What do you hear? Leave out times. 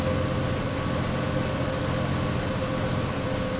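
2009 New Flyer D40LFR transit bus with a Cummins ISL diesel engine and Allison B400R six-speed transmission, running at a steady speed: a low diesel drone and road noise, with a steady gear whine from its MAN axles.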